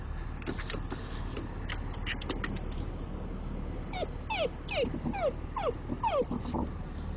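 Dachshund whimpering: a run of about seven short whines, each falling in pitch, in the second half, with a few fainter short sounds before.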